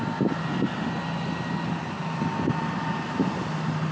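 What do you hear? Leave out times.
Hydraulic excavator engine running steadily while its bucket works at the base of a concrete silo.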